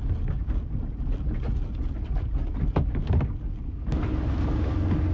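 Small fishing boat's motor running low under wind on the microphone, with a few knocks, then picking up about four seconds in to a louder, steadier rumble as the boat gets under way.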